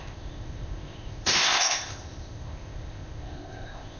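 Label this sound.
airsoft pistol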